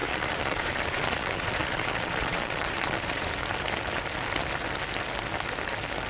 Sound effects > Objects / House appliances
Kitchen cooking sound recorded in stereo. Boiling water and sizzling vegetables in the backround.